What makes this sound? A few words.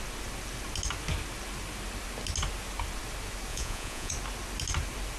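computer mouse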